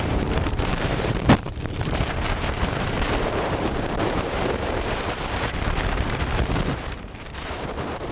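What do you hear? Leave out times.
Wind buffeting the microphone of a moving motorcycle, over the bike's running engine and road noise.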